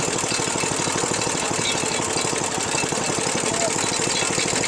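Small petrol engine driving a sugarcane juice crusher, running steadily with a rapid, even firing beat.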